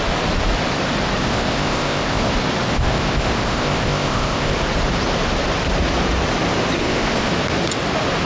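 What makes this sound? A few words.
flowing water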